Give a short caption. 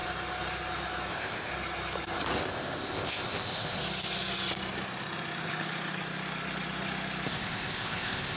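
Volkswagen Jetta's 1.9 TDI four-cylinder diesel on a cold start.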